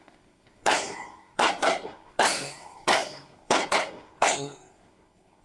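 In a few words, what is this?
pistol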